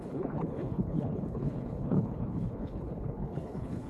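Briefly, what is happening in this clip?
Choppy water slapping and sloshing against the kayak hulls under a steady rumble of wind, with a few sharp clicks and knocks as a drooping mount on the kayak is worked on and tightened.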